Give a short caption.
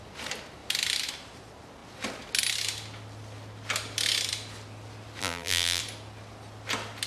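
Ratchet wrench clicking in repeated short bursts as the crankshaft of a 2010 Kia Rio's 1.4 DOHC 16-valve engine is turned over by hand, two or three turns after a new timing belt and rollers, to check that nothing binds.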